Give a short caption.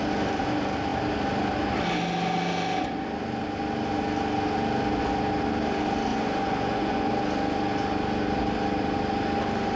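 Refractory brick forming press running, its hydraulic pump unit giving a steady hum with a whine.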